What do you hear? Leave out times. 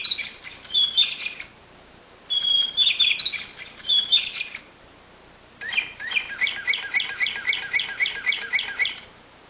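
Sound-activated toy bird playing recorded birdsong through its small speaker: bursts of high chirping phrases with short gaps, including a fast even trill, a few short lower whistles and quick downward-sweeping calls. The same opening phrase comes back several times.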